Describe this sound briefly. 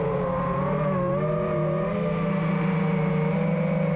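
FPV racing drone's brushless motors and propellers whining, heard close from the onboard camera.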